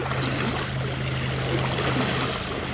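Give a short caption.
Steady low drone of a motorboat engine out on the lake, with small waves lapping and splashing against the rocky shoreline.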